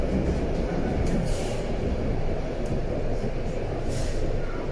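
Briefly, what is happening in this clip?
BVG A3L71 small-profile U-Bahn train running along the track, heard from inside the car: a steady rumble of wheels and running gear.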